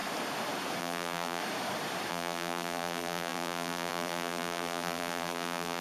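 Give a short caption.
Steady rush of river water pouring over a weir, an even, unbroken hiss.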